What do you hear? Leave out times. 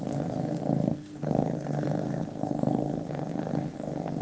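Domestic cat purring steadily close up.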